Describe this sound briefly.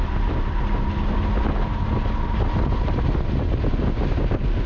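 Lotus sports car at track speed, heard from inside the cabin.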